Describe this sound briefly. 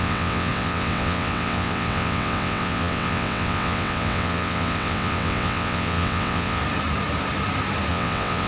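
A steady machine hum with an even hiss and a thin high whine, unchanging throughout.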